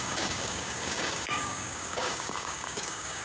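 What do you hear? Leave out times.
Footsteps on gravel: a few scattered steps and scuffs.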